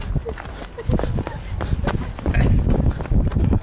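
Quick running footsteps on asphalt, a rapid uneven series of short knocks, over a low rumble on the handheld microphone.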